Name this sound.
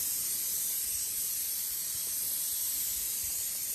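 paint sprayer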